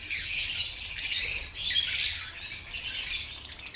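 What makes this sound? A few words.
lovebird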